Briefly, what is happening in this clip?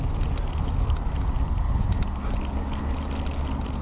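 Mountain bike rolling over a dirt singletrack: a steady tyre rumble with many small rattling clicks from the bike.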